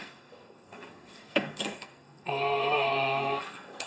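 Small metal hand tools clinking and knocking a few times, with one drawn-out, steady vocal groan from a man lasting about a second, midway through.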